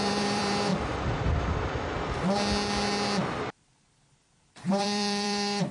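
Electric buzzer sounding in three steady, evenly spaced buzzes, each about a second long and starting with a slight upward bend in pitch.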